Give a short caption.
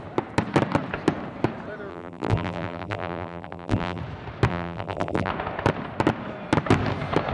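Fireworks finale.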